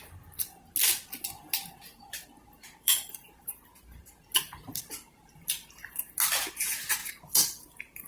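Close-miked mukbang eating sounds: irregular wet smacks, sucks and clicks from lips and mouth while eating seafood boil and licking sauce from the fingers.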